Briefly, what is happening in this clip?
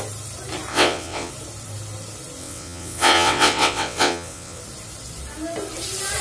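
Steel cookware clanking.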